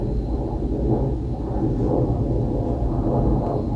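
Steady low room noise, a dull hum and rumble with no distinct event standing out.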